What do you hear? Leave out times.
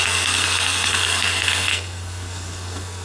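Tauren RDA on a mechanical mod fired into 0.15-ohm Alien coils during a long draw.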